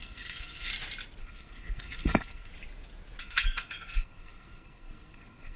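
Chain and padlock on a chain-link gate jangling as the gate is pushed open, then a knock and a few sharp metal clinks.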